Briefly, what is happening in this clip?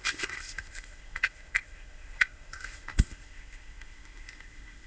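Scattered clicks and light rattles of plastic trim and wiring being handled inside a car, over a steady low hum.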